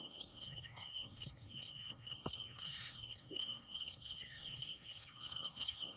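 Crickets chirping in a steady, even rhythm of about three pulses a second, over a continuous high trill, with a few bird chirps now and then. A single sharp click about two and a half seconds in.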